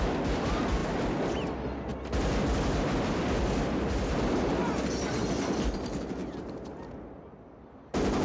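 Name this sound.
gunfire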